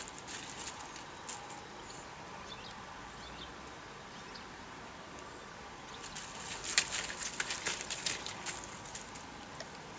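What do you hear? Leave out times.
Dry leaf litter and twigs crackling and rustling under a Ratonero Bodeguero Andaluz dog's paws and snout as it sniffs along the ground. It comes in short scattered spells.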